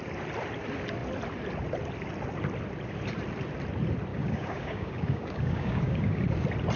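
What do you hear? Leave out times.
Wind blowing over choppy lake water, with faint lapping of small waves.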